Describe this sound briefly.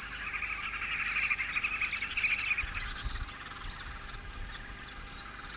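Frogs and insects calling.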